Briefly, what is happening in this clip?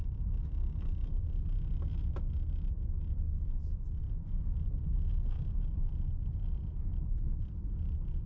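Steady low road and tyre rumble inside the cabin of a 2023 Volkswagen ID. Buzz Cargo, a battery-electric van, driving at about 30 to 50 km/h on city streets, with no engine note.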